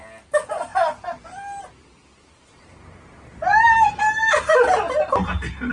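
A woman's high-pitched voice, not words: short cries with gliding pitch near the start, then after a brief hush a louder run of drawn-out, wavering cries. These are her involuntary vocal reactions while her neck and head are being manipulated in a chiropractic adjustment.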